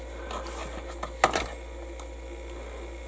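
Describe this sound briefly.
A handful of sharp little clicks and knocks of a plastic model aircraft being handled and set against its clear acrylic holding stand.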